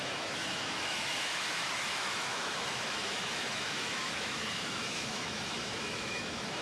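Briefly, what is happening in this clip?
F-35B jet in a vertical-landing hover.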